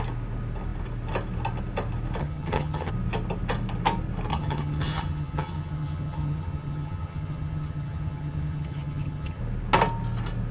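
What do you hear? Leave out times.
A metal licence plate and its screws being fitted by hand to a steel plate bracket: irregular light clicks and clinks.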